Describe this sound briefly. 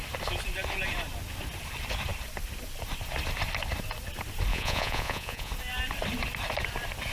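Wind rumbling on the microphone, with scattered irregular clicks and knocks from hands working a baitcasting rod and reel during a fish fight, and faint voices in the background.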